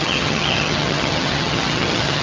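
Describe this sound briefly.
Steady rushing hiss of an outdoor nature ambience, even in level throughout.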